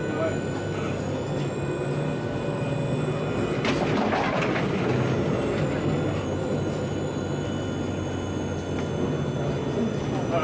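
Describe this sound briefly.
Cabin noise inside a Bustech CDi double-decker bus on the move.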